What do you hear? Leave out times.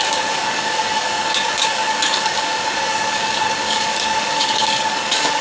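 Hand wire cutters and strippers snipping and stripping the wiring of a fluorescent light fixture: irregular sharp clicks and snaps as the wires are cut and handled against the sheet-metal fixture, over a steady high hum.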